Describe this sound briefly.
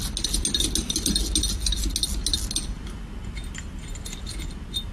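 Stainless steel valve parts and tools handled on a table: scattered metal clinks, light knocks and scrapes as the valve is taken apart.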